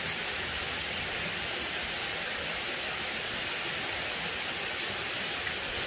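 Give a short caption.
Stream water trickling over rocks, with a steady high-pitched insect chorus.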